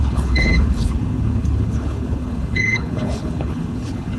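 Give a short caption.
Control unit of a Hedson IRT Freeform Effect e infrared curing lamp beeping during its distance-check step.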